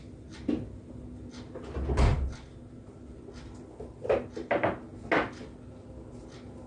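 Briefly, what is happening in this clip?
Kitchen handling sounds.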